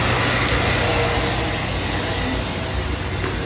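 Two small electric circulator fans running together off a portable power station, a steady rush of air that grows slightly fainter.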